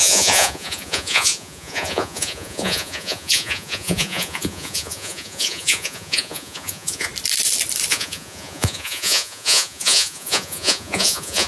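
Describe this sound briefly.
Mukbang-style eating of black bean ramen: noodles slurped in several short hissy bursts between chewing and crunchy bites, with many small clicks.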